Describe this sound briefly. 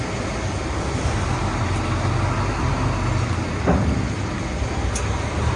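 Low rumble of heavy machinery running, swelling and easing several times, with a few sharp knocks and clanks.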